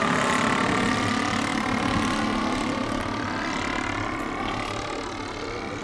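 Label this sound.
model aircraft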